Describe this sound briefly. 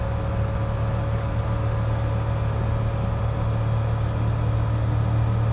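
Converted electric pickup truck driving, heard from inside the cab: a steady low road-and-wind rumble with a single thin whine from the 27-horsepower DC motor drivetrain.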